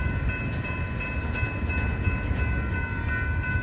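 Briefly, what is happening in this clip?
Long double-stack freight train rolling past: a steady loud rumble of the cars on the rails, with several high, steady tones held over it throughout.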